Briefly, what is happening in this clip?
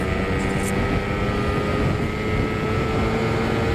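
Yamaha MT-15's single-cylinder engine pulling under way.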